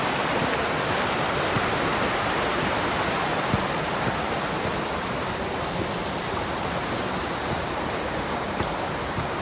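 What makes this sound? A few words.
creek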